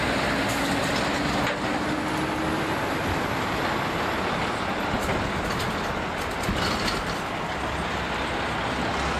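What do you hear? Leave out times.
Trucks driving past in steady road traffic, engines running and tyres on the road.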